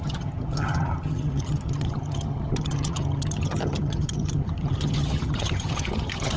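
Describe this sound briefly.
Spinning reel being cranked as a hooked black drum is fought up to a kayak, with scattered sharp clicks of rod and reel handling over a steady low wind rumble on the microphone.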